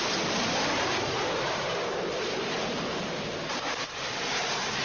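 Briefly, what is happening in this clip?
Harrier jump jet's Pegasus turbofan engine running at full power during a ski-jump takeoff from an aircraft carrier.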